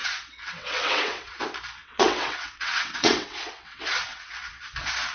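A person doing knee circles while lying on a wooden floor: a series of short, irregular swishes from clothing rustling and breathing as the legs circle.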